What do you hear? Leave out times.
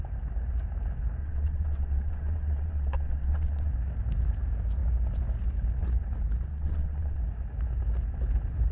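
Vehicle driving on a gravel road, heard from inside the cabin: a steady low rumble of engine and tyres with a few faint clicks scattered through it.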